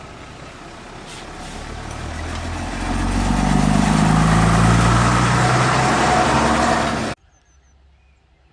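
Diesel railbus running past close by, its engine and wheel noise growing louder as it draws alongside. The sound cuts off suddenly near the end, leaving only faint outdoor quiet.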